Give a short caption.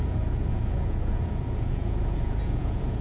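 Metro-Cammell M-Train electric metro car running in the tunnel, heard from inside the car: a steady low rumble of wheels and traction with a faint thin whine.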